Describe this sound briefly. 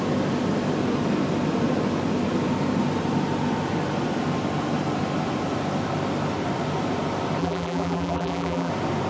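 Small single-engine propeller plane in flight, heard inside the cabin: a steady engine drone with airflow rushing over the airframe.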